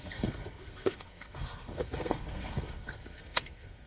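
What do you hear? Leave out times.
Light rustling and small handling clicks.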